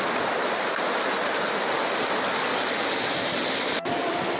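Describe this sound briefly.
Shallow river rushing over stones: a steady rush of flowing water.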